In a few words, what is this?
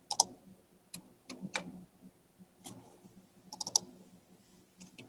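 computer mouse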